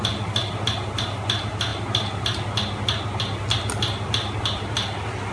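Home-built magnet crankshaft engine running: a steady low hum from its small 12 V electric motor, with a sharp tick about three times a second from the turning mechanism that stops about five seconds in.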